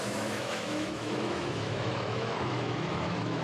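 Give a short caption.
Several dirt-track race car engines running together, their pitches drifting up and down as the cars move around the track.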